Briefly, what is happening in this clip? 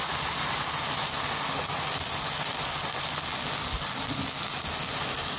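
Eggplant slices sizzling steadily in oil in a hot frying pan.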